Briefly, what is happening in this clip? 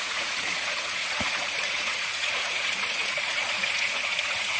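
Steady rush of a small stream or creek flowing.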